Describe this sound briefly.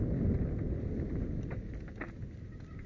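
Wind rumbling over a mountain bike's camera microphone, with the tyres crunching on loose gravel and the bike rattling in quick irregular clicks.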